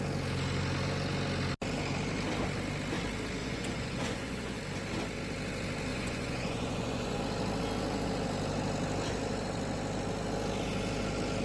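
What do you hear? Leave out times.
Heavy-machine engine sound idling steadily, a looped recording standing in for a JCB backhoe loader.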